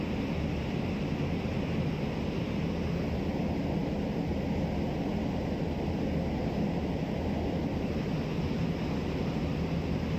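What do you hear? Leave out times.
Large container ship and its escort tug passing close: a steady low engine rumble under an even wash of noise, unchanging throughout.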